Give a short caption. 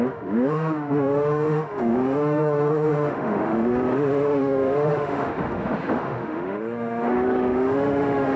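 Two-stroke enduro motorcycle being ridden hard, its engine pitch climbing and dropping over and over as it accelerates and shifts.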